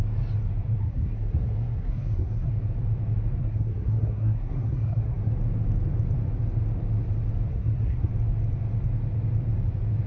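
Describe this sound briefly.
Steady low rumble of a car travelling at highway speed, heard from inside the cabin.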